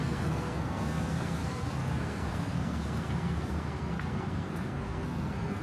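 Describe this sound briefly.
Steady road traffic.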